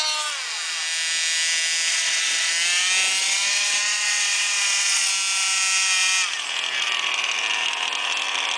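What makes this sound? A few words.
RC car engine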